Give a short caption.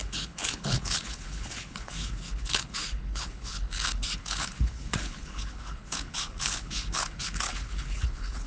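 Scissors cutting through thin lining fabric: runs of short, crisp snips with brief pauses between them.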